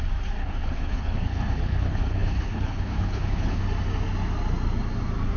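A Mini's engine idling steadily with a low, even hum.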